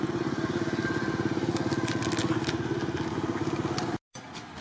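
An engine running steadily with a fast, even pulse, cutting off suddenly about four seconds in, leaving quieter background noise.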